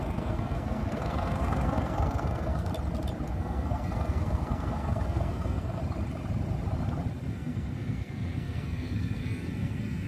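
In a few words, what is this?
diesel locomotive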